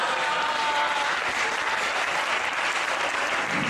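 Theatre audience applauding steadily, with a brief high tone standing out above the clapping about half a second in.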